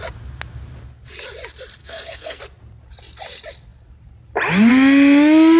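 Electric ducted fans of a Sapac EF2000 RC Eurofighter model jet spooling up: a sudden whine starts near the end, rises in pitch for about a second, then holds steady and loud. Before it, a few brief rustling noises.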